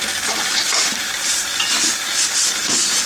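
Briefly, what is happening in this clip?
Knobbly motorcycle tyre being worked by hand on a spoked wheel rim: irregular light clicks, knocks and scrapes of rubber and metal as the bead is pushed around the rim.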